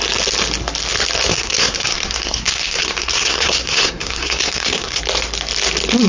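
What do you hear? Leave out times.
Small plastic zip-lock bags of diamond-painting drills crinkling and rustling as they are handled, in a continuous run of irregular crackles.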